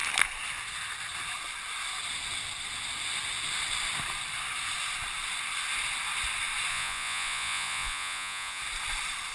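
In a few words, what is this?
kitesurfing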